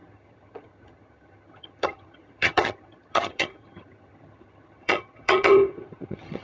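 A spoon clinking against the side of a metal cooking pot while the broth is stirred: a run of sharp, irregular clinks, some ringing briefly, the loudest just before the end.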